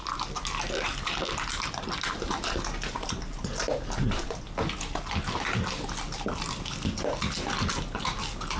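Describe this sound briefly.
A German Shepherd mix dog chewing raw monkfish close to the microphone: wet smacking and rapid clicky crunches.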